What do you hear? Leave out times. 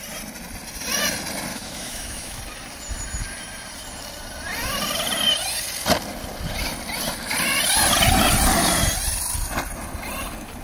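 FTX Carnage electric RC truggy's motor and gears whining, rising and falling in pitch as the throttle is worked on and off.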